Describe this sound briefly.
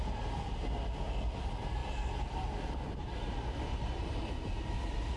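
Orange Line electric metro train running alongside the elevated platform: a steady, loud rumble of the train on its track.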